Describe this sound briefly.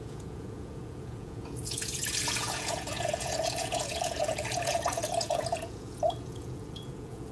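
Coconut water pouring from an opened Thai coconut through a strainer into a glass measuring cup.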